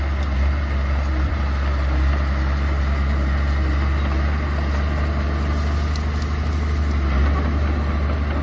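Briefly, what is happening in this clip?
Komatsu D31A bulldozer's diesel engine running steadily with a deep hum.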